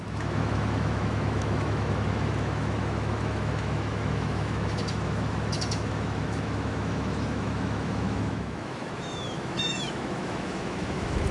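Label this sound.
machine hum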